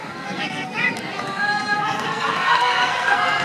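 Several voices shouting and calling over one another in short, rising-and-falling calls without clear words: onlookers cheering runners on during a race.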